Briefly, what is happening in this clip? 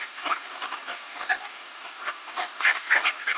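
A flock of mallard ducks quacking and calling, many short calls overlapping throughout.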